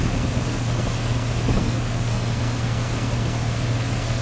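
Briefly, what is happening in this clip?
Twin Evinrude outboard motors running steadily at speed on a boat towing tubes, with wind buffeting the microphone and the rush of the wake.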